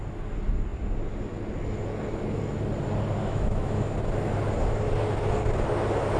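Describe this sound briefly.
Freight train passing close by.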